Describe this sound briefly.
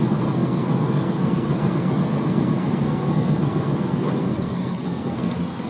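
Nissan Diesel FE6 six-cylinder diesel engine of a 1990 P-RM81G city bus running, heard from inside the cabin.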